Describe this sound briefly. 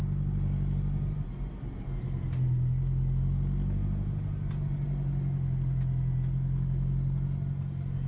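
Tractor engine heard from inside the cab, running steadily as it drives.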